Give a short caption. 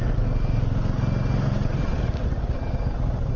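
Vehicle engine running steadily on the move, with wind rushing over the microphone.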